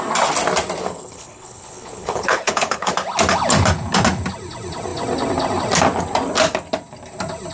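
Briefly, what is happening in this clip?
Bally Eight Ball Deluxe pinball machine in action: clusters of sharp mechanical clacks and knocks from its solenoids and the ball.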